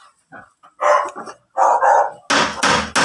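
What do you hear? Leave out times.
A hammer striking a wooden panel of a table being assembled.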